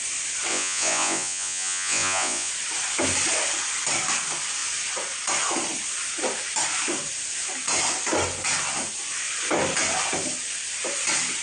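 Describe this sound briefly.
A spatula scraping and knocking against a stainless steel kadai as chicken pieces are stirred into masala, over the steady sizzle of frying. The strokes come in quick irregular runs.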